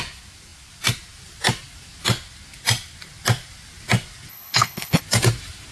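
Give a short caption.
A machete chopping into the base of a small tree trunk.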